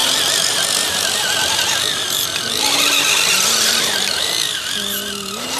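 Electric motors and geartrains of RC scale crawler trucks whining as they crawl over pine needles, the pitch wavering and stepping up and down with the throttle. There is one sharp tick about two-thirds of the way through.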